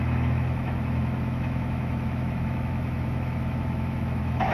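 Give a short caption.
JCB backhoe loader's diesel engine running steadily at working speed while the backhoe digs the road edge, with several sharp knocks and clanks from the digging.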